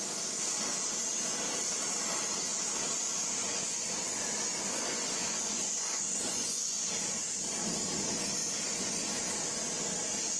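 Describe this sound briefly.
Oxyacetylene torch flame burning steadily, a constant loud rushing noise strongest in the treble, as it heats a steel bearing locking collar to red heat.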